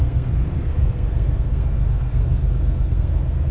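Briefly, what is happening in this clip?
Mercedes-Benz Actros truck's diesel engine and road rumble heard inside the cab while cruising on the motorway, a steady low drone.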